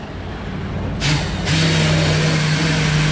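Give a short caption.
Small handheld buffer with a foam pad, polishing compound into an oxidized plastic headlight lens.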